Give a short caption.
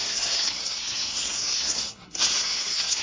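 Hypertherm Powermax380 plasma torch on a homemade CNC table cutting metal: a loud, steady hissing rush of the plasma arc and its cutting air.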